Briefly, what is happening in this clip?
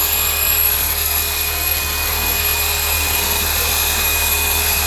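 Corded electric drill running steadily with a whine as it bores holes through a fibreboard car parcel tray.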